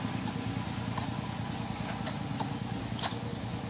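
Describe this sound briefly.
A motor engine running nearby, a low, rapidly pulsing drone that grows steadily quieter, with a few faint clicks.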